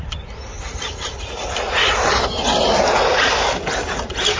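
A 6S electric 1/7-scale RC rally car sliding on a loose dirt path: a gritty rush of tyres scrabbling and skidding that builds about a second in and eases near the end, with scattered ticks of flung grit.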